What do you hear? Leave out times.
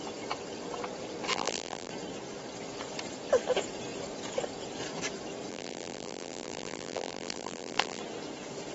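Pen-style craft knife cutting out shapes from a printed sheet on a cutting mat: faint, scattered scratches and small ticks.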